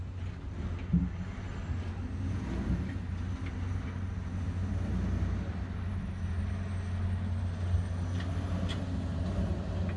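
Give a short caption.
Heavy diesel dump-truck engines running: a deep steady rumble while a tipper raises its bed.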